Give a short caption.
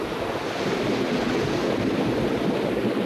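Water rushing and churning as a diver lock-out chamber is drained, a steady rushing noise.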